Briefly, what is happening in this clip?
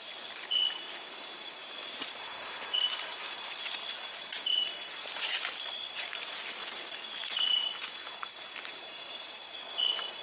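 Night-time tropical rainforest insect chorus: several insects calling at once in steady high trills and pulsing notes.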